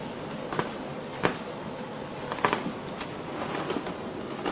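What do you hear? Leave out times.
Kittens mewing.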